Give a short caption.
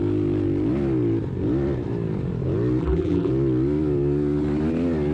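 1996 Honda XR100R's air-cooled four-stroke single-cylinder engine revving up and dropping back again and again as it is ridden hard around a dirt motocross track, heard from on board the bike.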